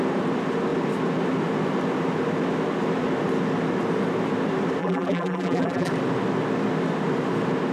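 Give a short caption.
NJ Transit diesel-hauled commuter train standing at the platform, its locomotive and coach equipment giving a loud, steady hum with a few faint clicks.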